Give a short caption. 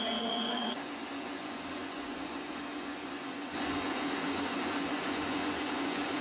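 Electric stand mixer running at high speed, its wire balloon whisk beating eggs and sugar to a pale, thick foam, with a steady motor whine.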